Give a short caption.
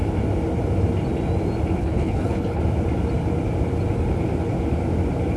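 Steady whir of a hovering camera drone's propellers, several constant pitches held over a low rumble.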